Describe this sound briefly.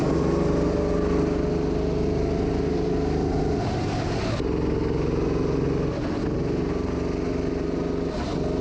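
Go-kart engine heard from the driver's seat as the kart pulls away and laps a wet track, its pitch rising and falling as the throttle opens and closes. There are brief drops in engine note a few times, where the throttle is lifted for corners.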